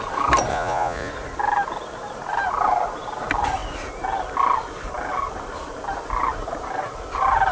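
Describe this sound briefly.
A large flock of sandhill cranes calling in flight overhead: many rolling, rattling calls overlapping into a continuous chorus.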